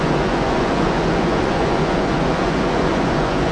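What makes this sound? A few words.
diesel locomotive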